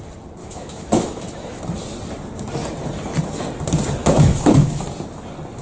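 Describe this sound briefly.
Boxing gloves smacking against gloves and headgear during sparring.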